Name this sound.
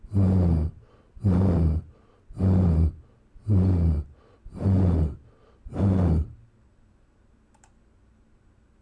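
breathing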